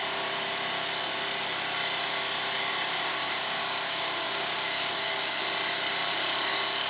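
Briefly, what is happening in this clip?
Hempel copy lathe running, its cutters turning a wooden spindle: a steady machine hum with the hiss of wood being shaved away.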